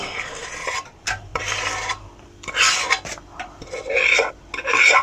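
A spoon scraping the last of the sticky honeycomb toffee mixture out of the pan, in several short scrapes over a faint steady hum.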